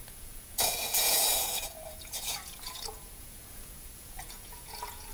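Water poured from a plastic bottle into a small metal pot over a campfire: a short splashing pour lasting about a second, starting about a second in, followed by faint drips.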